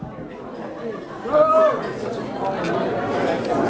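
Audience chatter: many voices murmuring together, growing louder, with one voice briefly rising above the rest about one and a half seconds in.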